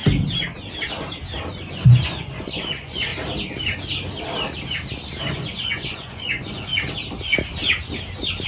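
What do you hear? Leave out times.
Many birds chirping without pause, a dense stream of short, high, falling chirps, with a few dull knocks now and then.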